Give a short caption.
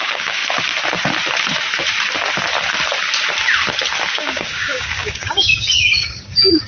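Heavy rain falling steadily.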